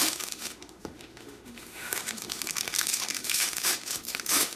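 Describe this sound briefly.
2023 Topps Series 2 baseball hobby pack wrappers being torn open and crinkled by hand, in irregular bursts with short pauses between packs.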